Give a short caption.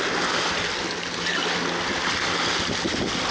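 Small waves washing and sloshing against sandstone rocks at the water's edge, with wind buffeting the microphone.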